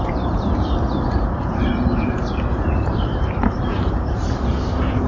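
Small birds chirping: many short, quick calls that rise and fall in pitch, faint over a steady low background noise.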